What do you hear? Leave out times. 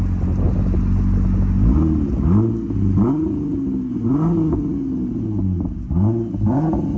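2018 Jeep Grand Cherokee's 3.6-litre V6 through a Street Demon performance exhaust, idling.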